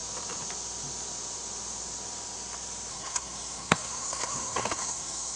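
A few light clicks and taps, about two and a half to four and a half seconds in, from a blister-packed toy on its cardboard card being handled and turned over, over a steady background hiss.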